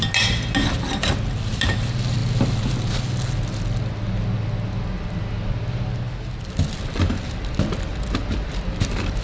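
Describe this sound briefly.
Metal spatulas scraping and tapping on a steel rolled-ice-cream cold plate as the chocolate-studded ice cream base is chopped and spread thin.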